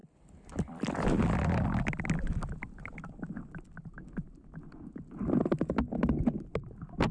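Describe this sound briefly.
Seawater sloshing and gurgling around a spearfisher in the sea, with small clicks and crackles while faint.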